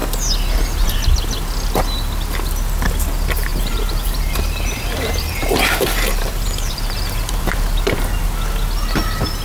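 Scattered knocks and clunks as an ATV with its engine off is tipped up by hand onto its rear wheelie bar, loudest in a cluster about five and a half seconds in as it comes up onto the rollers. Birds chirp faintly near the start, over a steady low hum.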